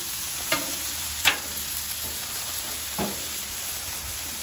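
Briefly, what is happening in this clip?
Venison patties and vegetables sizzling on a Blackstone flat-top griddle, a steady frying hiss.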